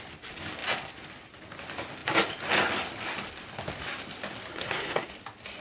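Rustling and scraping of a white foam packing box as its lid is worked open, with clear plastic wrap crinkling as a wrapped item is pulled out. Several louder rubs and crinkles come about half a second in and around two to two and a half seconds in.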